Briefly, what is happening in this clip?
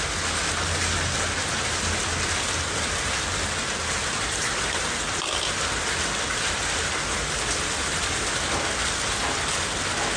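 Steady rain falling, an even hiss.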